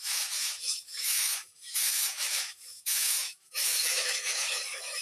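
Rice grains being tossed and caught on a round woven winnowing tray, each toss a hissing rush of grain, about six in a row, fading near the end. The rice is being winnowed to clean it of husks and chaff before cooking.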